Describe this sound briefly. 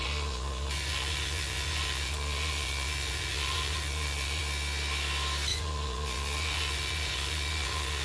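Bench polisher motor running steadily with its buffing wheel spinning.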